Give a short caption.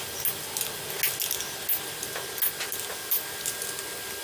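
Straight tin snips cutting thin powder-coated aluminium sheet: about ten short, sharp metallic snips at an uneven pace.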